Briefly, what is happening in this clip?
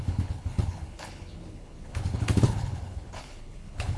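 Honda Astrea Grand motorcycle's four-stroke single-cylinder engine being kick-started from cold in the morning. Two kicks turn it over briefly without catching.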